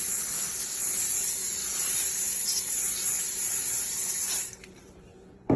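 Coconut-oil cooking spray hissing steadily as it coats pieces of chicken of the woods mushroom on parchment paper. The spray stops abruptly near the end, and a brief knock follows.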